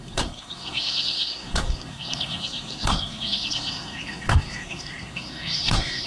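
Wet laundry slapped hard against a wooden washing plank, five sharp slaps about a second and a half apart, over birds chirping.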